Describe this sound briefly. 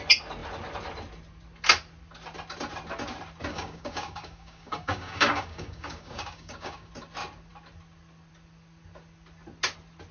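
Wooden boards being handled on a jobsite table saw: irregular knocks, thuds and scrapes of wood on wood and on the saw's table, with a few sharp clicks. A low, steady hum runs underneath.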